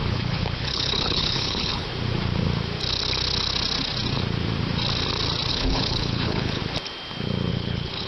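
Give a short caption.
Domestic cat purring continuously.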